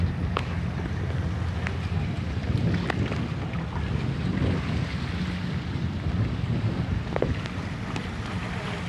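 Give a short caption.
Wind buffeting the microphone over water lapping and splashing beside a boat, with a low steady hum underneath and people's voices in the background.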